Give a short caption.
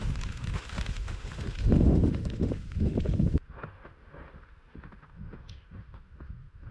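A hiker's footsteps and trekking-pole tips tapping on a gravel path, a run of short irregular clicks.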